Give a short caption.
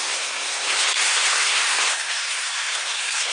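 Water dripping from icicles and wet rock ledges.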